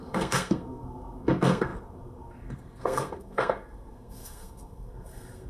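Several sharp clicks and knocks of makeup containers being picked up, opened and set down on a table while a powder is got out, the loudest about one and a half seconds in.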